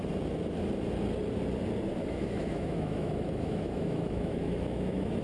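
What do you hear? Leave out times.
Go-kart engine running under load, heard loud and close from onboard. Its pitch rises and falls slowly with the throttle through the corners, under a dense steady noise.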